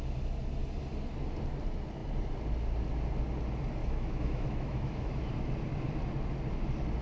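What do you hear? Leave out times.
Steady low rumble of engine and tyre noise heard from inside the cabin of a 2015 Renault Sandero 1.6 driving along at steady speed.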